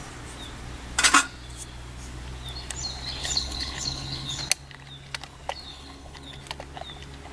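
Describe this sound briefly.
Wooden spoon and steel cook pot knocking and clinking as milk chai is stirred over a small wood fire.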